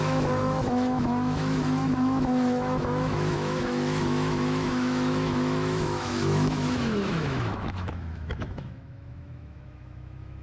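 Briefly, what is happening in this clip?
Dodge Viper's V10 engine held at high revs while the rear tyres spin and squeal in smoky donuts.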